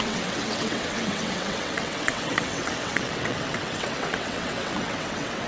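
Steady hubbub of a large outdoor crowd, with a few faint ticks in the middle.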